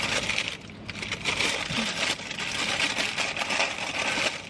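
Takeout food packaging being rustled and crinkled close by: a dense run of crackling with many small clicks that stops shortly before the end.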